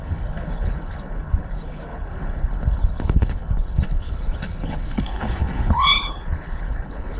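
A domestic cat meows once, a short call that rises and then falls, about five and a half seconds in, over faint high chirping. A single sharp knock sounds a bit before halfway.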